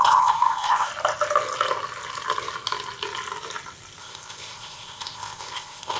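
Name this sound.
coffee machine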